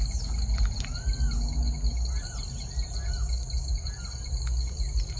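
A steady, shrill insect chorus like crickets, holding two high pitches without a break. Several short arched bird chirps are scattered through it, over a low rumble.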